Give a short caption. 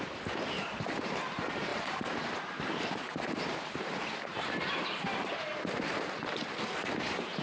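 A hiker's footsteps on a forest trail: an irregular crunching and crackling of steps.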